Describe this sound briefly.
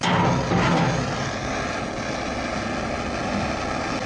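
A metal paint scraper rasping in a few short strokes along a steel toolbox edge.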